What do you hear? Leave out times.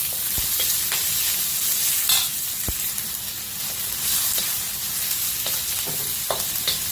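Ginger, onion and garlic sizzling in hot oil in a metal wok, a steady hiss with scattered clicks and scrapes as a wooden spatula pushes them in and stirs them.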